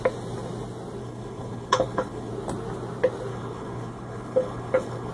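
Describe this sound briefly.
Wooden spatula knocking and scraping against a stainless steel skillet as cooked vegetables are pushed out into a bowl: a dozen or so light, irregular knocks over a low steady hum.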